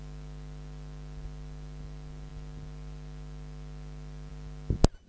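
Steady low electrical mains hum on the recording. About five seconds in it cuts off with a sudden loud click.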